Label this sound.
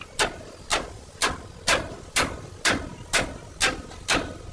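hammer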